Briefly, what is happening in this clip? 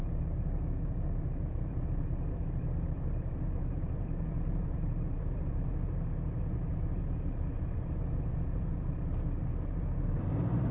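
Dodge Ram 3500 pickup driving over a dirt track: steady engine and tyre noise.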